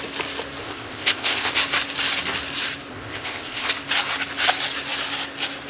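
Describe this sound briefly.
Rustling, scraping and small knocks of packaging being handled as an item is worked out of its styrofoam packing, with a faint steady hum underneath.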